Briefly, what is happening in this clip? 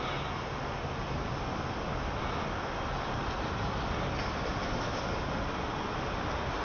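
Steady rush of wind on the camera microphone and mountain-bike tyres rolling on a paved path while riding.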